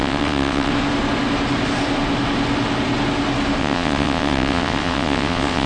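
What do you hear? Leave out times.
Steady background hum: a constant low drone holding one steady tone over an even hiss, with no change throughout.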